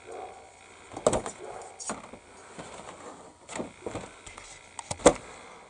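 Grey injection-moulded plastic sprue of a 1/72 model aircraft kit being handled and turned in the hands, giving several sharp clicks and light knocks, the loudest near the end.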